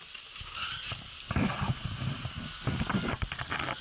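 Camera handling while stepping out of a vehicle: irregular knocks, rustling and clicks, with wind buffeting the microphone.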